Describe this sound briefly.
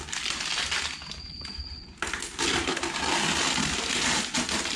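Clear packing tape being peeled off the edges of a styrofoam shipping cooler.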